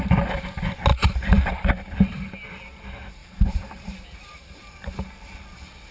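Thumps and knocks on a fibreglass boat: a quick run of heavy knocks in the first two seconds, then a few single ones, over a low steady background of water and wind.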